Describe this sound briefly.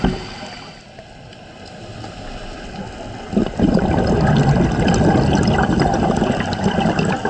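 Scuba regulator breathing heard underwater: three long bubbling bursts of exhaled air, with quieter stretches between them.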